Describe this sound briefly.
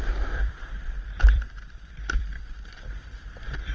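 Snowboard riding down a groomed slope, heard through an action camera on a pole.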